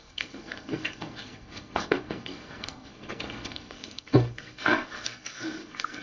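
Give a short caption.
People eating at a table: irregular light clicks and taps of a fork on a plate and glasses being handled, with chewing.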